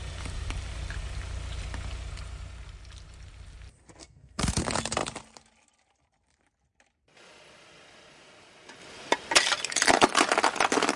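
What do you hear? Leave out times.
Car tyre rolling over and crushing objects in a run of short clips.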